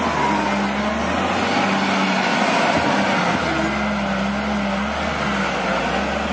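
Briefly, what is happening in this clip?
Wheel loaders' diesel engines working snow.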